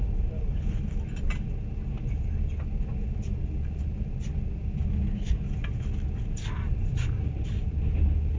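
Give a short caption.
A passenger train running along the track, heard from inside the carriage: a steady low rumble with scattered clicks and knocks.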